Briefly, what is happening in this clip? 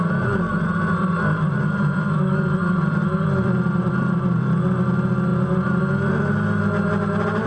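DJI Phantom quadcopter's four electric motors and propellers running with a loud, steady whine, heard up close from the GoPro mounted on the drone. The pitch wavers up and down slightly throughout.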